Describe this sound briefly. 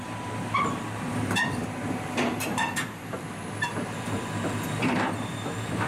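Caterpillar 320 tracked excavator driving down off a trailer, its diesel engine running steadily under repeated metallic clanks from the steel tracks and ramps.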